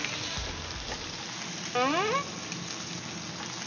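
Beef small intestines (sogopchang) sizzling steadily on a hot metal grill pan. About two seconds in, a short rising tone sounds over the sizzle, the loudest sound here.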